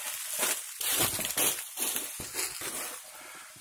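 Dry leaf litter crunching and rustling underfoot in irregular steps on a steep slope, dying away near the end.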